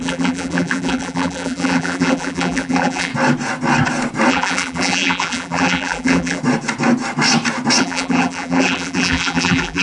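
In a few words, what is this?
scratch art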